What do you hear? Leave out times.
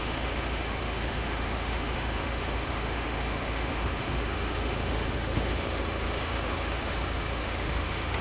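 BMW N47D20C 2.0-litre four-cylinder turbodiesel idling steadily.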